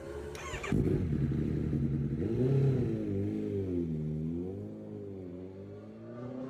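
Kawasaki ZX-10RR superbike's inline-four engine running, getting suddenly louder about half a second in as the bike pulls away, then its pitch rising and falling several times as it rides off at low speed and fades.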